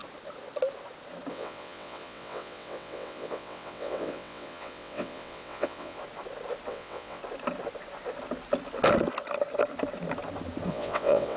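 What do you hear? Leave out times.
Underwater sound picked up through a camera housing: scattered clicks and knocks over a steady hum.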